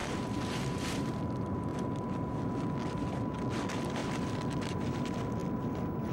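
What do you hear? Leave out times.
Steady outdoor background rumble and hiss with a thin, steady high whine, and scattered soft crunches and clicks.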